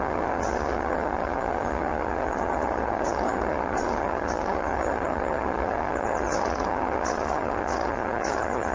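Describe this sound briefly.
Distant drone of a 2TE10MK twin-section freight diesel locomotive's Kolomna 5D49 V16 engines working under load as it approaches with its train, steady with a low rumble.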